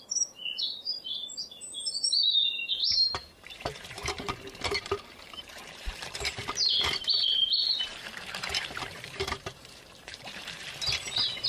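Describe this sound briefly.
Birds chirping in short runs throughout.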